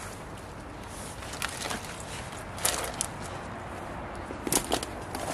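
Footsteps clambering over fallen branches and dry brush, with several sharp twig snaps and cracks, the loudest about three seconds in and again near five seconds.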